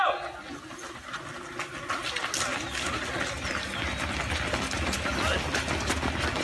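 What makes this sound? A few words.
footsteps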